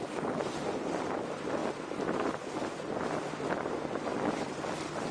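Wind buffeting the microphone: a steady, fluttering rush of noise.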